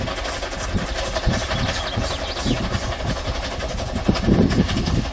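Narrow-gauge Double Fairlie steam locomotive working a train past: a low rumble with uneven, repeated exhaust pulses.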